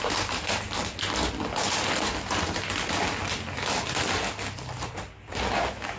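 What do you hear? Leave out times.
Plastic shipping mailer being torn open and handled, with irregular crinkling and sharp crackles of the plastic.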